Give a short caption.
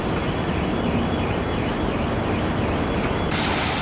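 Waterfront ambience: a steady rush of wind and water with a low rumble underneath.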